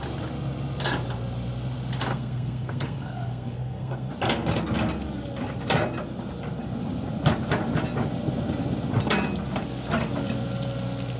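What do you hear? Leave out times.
Hitachi crawler excavator's diesel engine running steadily as its bucket and boom push into brush and small trees, with repeated sharp cracks and snaps of breaking branches and wood.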